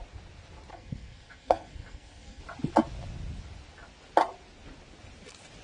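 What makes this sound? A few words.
clicks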